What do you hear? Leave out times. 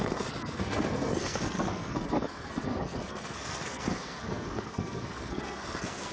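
Strong wind buffeting the microphone over rough, choppy sea.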